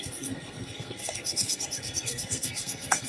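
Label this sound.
bird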